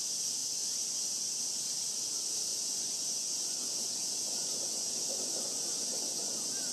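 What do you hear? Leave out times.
Steady, high-pitched summer insect chorus.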